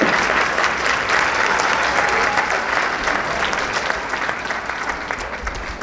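Audience applauding in a theatre, a dense patter of many hands, loudest at the start and slowly dying away.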